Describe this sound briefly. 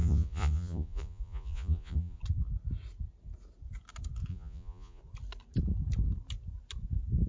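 A person chewing and biting food close to the microphone, with many small, sharp clicks and crunches over soft, irregular mouth thuds.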